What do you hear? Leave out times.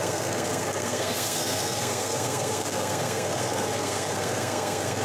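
Butter sizzling as it melts and foams in a stainless-steel pan, a steady hiss with a few brief louder spells.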